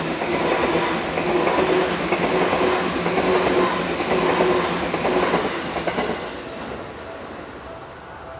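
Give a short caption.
Seibu electric commuter train running past close by.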